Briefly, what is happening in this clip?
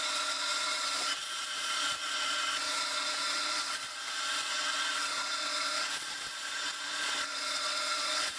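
A drill press bit cutting 1/4-inch holes through half-inch-thick stainless steel flat bar: a steady motor hum under a loud, high cutting sound.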